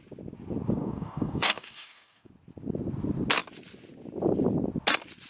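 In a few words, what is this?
pistol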